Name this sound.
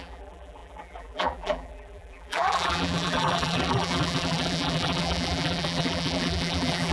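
car engine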